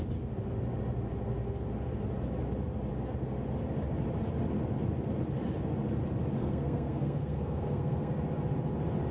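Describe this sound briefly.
Scania Enviro 400 double-decker bus driving at speed, heard from inside the passenger saloon: a steady diesel engine drone with road and tyre noise.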